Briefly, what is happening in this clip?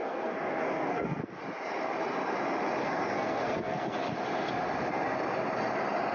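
Airbus A320-232's IAE V2500 jet engines at takeoff power on the takeoff roll.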